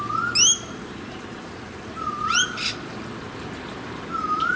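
Birds calling: a short whistle that rises and falls, repeated three times about two seconds apart. Twice a sharp rising squeak cuts in, the loudest about half a second in and another near three seconds.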